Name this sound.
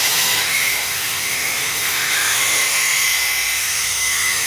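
angle grinder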